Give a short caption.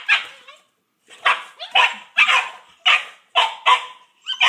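Two Boxer puppies barking at each other in rapid runs of short barks, broken by brief pauses, as they squabble over a pig ear chew.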